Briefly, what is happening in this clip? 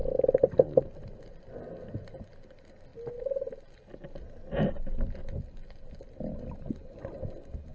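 Muffled underwater ambience: a low wash of moving water with scattered sharp clicks and a few short gurgles.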